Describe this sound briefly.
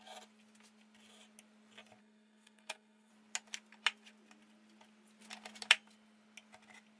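Hand carving gouge paring shavings from the bowl of an olive-wood spoon blank: a steady run of short, faint scraping cuts, with a few sharper clicks now and then, over a faint steady hum.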